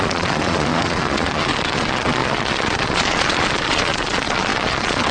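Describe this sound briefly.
OS AX155 engine of a 2 m Stick model airplane running with its propeller spinning, heard from a camera mounted on the plane, with heavy wind rush on the microphone.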